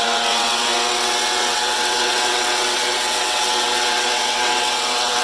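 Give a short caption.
DeWalt benchtop thickness planer running with a steady whine.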